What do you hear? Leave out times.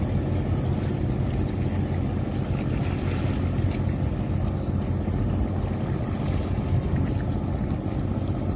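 Passing passenger boat engines running with a steady low drone over the wash of water and wind on the microphone.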